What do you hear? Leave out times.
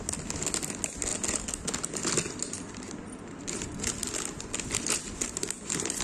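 Plastic packaging crinkling as it is handled, with many quick, irregular crackles.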